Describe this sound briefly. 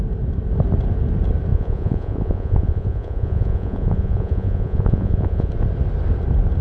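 Motorcycle riding at a steady cruising speed: constant engine, tyre and wind rush on the helmet microphone.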